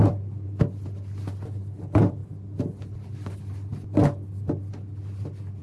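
Terry-cloth towels pulled off a wire drying rack and folded by hand: three louder swishes of fabric about two seconds apart, with a few light clicks between them, over a faint steady low hum.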